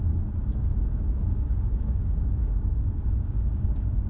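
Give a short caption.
Steady low rumble of road and engine noise inside the cabin of a car driving slowly, with a few faint ticks.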